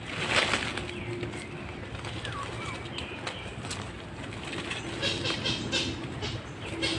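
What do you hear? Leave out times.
Rustling and handling noises in dry leaf litter.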